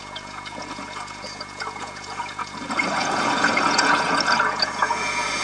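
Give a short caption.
Underwater scuba sound: faint crackling.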